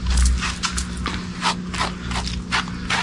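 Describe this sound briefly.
A dog brush drawn again and again through a Bernese Mountain Dog's long tail coat.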